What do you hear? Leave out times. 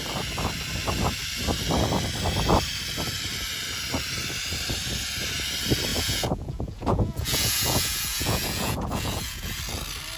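Aerosol can of expanding spray foam hissing steadily as it sprays foam into a rust hole in a truck bed.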